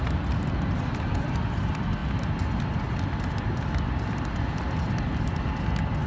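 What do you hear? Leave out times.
Steady low rumble of distant city traffic, with faint scattered ticks over it.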